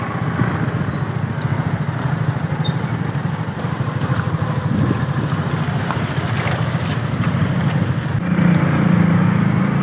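Motorcycle engine running as the bike moves slowly through traffic, a steady fast low pulse over road noise. It gets louder about eight and a half seconds in.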